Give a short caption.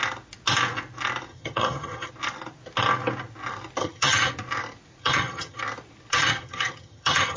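A 1961 Harley-Davidson XLCH Sportster engine being turned over by hand with a ratchet wrench.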